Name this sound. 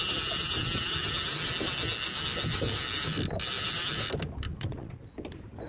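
fishing reel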